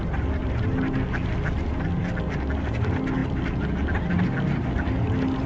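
A flock of mallards calling, many short quacks overlapping steadily.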